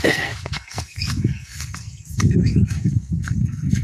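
Irregular low rumbling with a few faint clicks, the handling and wind noise of a hand-held phone microphone carried by someone walking.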